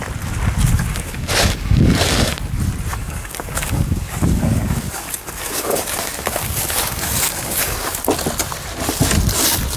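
Footsteps on dirt and scattered clunks and knocks as people handle and work on a vintage Triumph racing motorcycle by hand; no engine is running.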